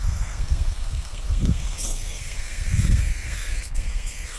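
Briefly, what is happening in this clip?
Aerosol spray paint can spraying in long steady hisses.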